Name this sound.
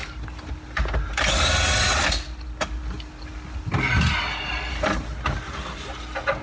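power drill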